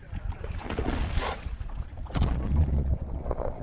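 Wind on the microphone and water splashing and lapping against a stand-up paddle board, with two louder bursts of noise about one and a half and two and a half seconds in.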